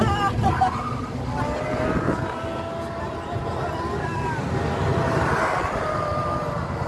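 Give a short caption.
Loud soundtrack of an arcade motion-simulator ride, continuous throughout, mixed with riders' voices and laughter that rise and fall in pitch.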